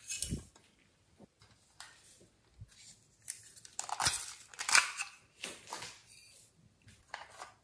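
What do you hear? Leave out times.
Plastic toy containers being handled and opened, with clicks, knocks and scrapes against a glass bowl; short irregular clusters of clinks and rustles separated by quiet gaps.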